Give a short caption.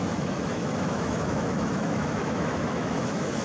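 Black Sea surf breaking and washing up a sandy beach: a continuous rushing wash that swells and eases slightly with each wave.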